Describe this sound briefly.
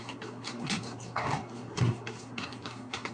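Light clicks and knocks of kitchen items being handled.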